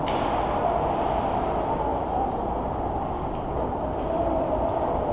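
Steady noisy drone of ice-rink ambience during a hockey game, with a few faint sharp clicks. The clearest click comes just after the start.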